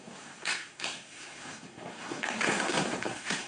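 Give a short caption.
Cricket kit bag being handled: a zip pulled and fabric and gear rustling, with irregular scrapes and knocks.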